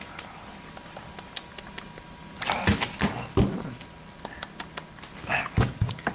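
Small plastic toy figures being tapped, set down and scraped on a ground of shredded bark and moss close to the microphone: scattered clicks and knocks, busiest around the middle, with a couple of brief vocal sounds.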